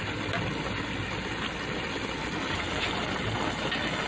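Shrimp and spring onions simmering in their own juices in a stainless steel pan, a steady hiss of bubbling liquid. A metal spoon clinks against the pan a couple of times near the start.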